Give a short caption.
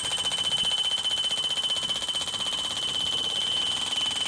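Hydraulic post driver hammering rapidly and steadily, steel striking steel with a high ringing tone.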